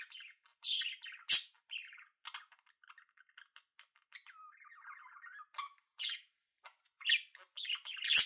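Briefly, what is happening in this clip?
Several budgerigars chattering: quick, overlapping chirps, squawks and warbles.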